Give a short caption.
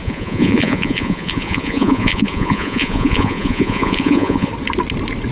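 Muffled underwater sound picked up through a GoPro's sealed waterproof housing: a low wash of moving water with swells, peppered with scattered sharp clicks and pops.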